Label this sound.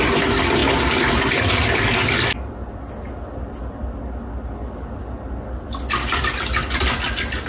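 water tap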